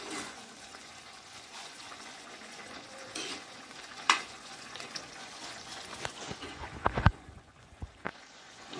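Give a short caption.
Vada curry simmering and sizzling in a pan while a slotted metal spoon stirs it, with scattered scrapes and knocks of the spoon on the pan.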